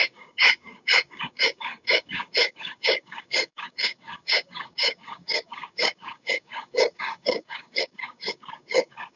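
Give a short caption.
A woman doing breath of fire.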